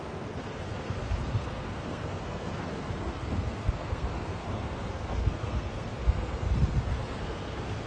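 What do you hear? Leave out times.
Waterfall pouring over rock ledges into a pool: a steady rush of falling water.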